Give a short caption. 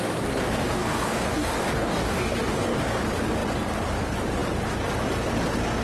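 Steady wash of water and wind from a small river boat under way.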